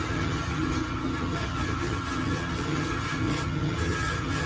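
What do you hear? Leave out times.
Electric polishing motor running steadily with a buffing wheel on its spindle, a metal watch bracelet piece held against the spinning wheel. A steady hum under a high hiss of wheel on metal that comes and goes in stretches as the piece is pressed on, moved and eased off.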